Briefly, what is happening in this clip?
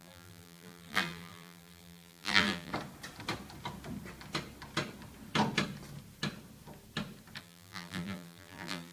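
A run of clicks and knocks from an IDEAL 4810-95 electric paper guillotine being handled and loaded.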